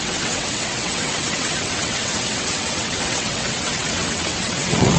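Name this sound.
hail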